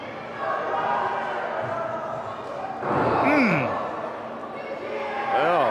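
Murmur of crowd voices echoing in a gymnasium, then one loud man's shout sliding down in pitch about two and a half seconds in.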